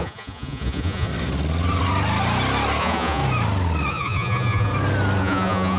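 A car engine revving as it passes by, its pitch sweeping up and then down. Near the end a siren starts to wail, dipping and then rising.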